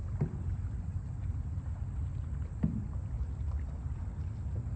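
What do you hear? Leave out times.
Small rowboat on the river: water sloshing against the hull over a low steady rumble.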